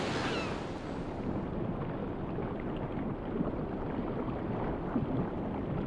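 Sea-surface ambience of wind and lapping water. About one and a half seconds in it gives way to a duller, muffled underwater rumble.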